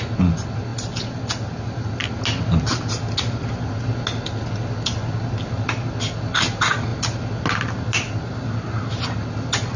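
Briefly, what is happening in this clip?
Eating blue crab by hand: irregular sharp clicks and cracks of shell being broken and picked apart, along with mouth sounds, over a steady low hum.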